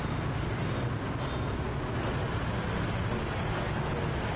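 Steady, loud street traffic noise, a constant low rumble of passing vehicles.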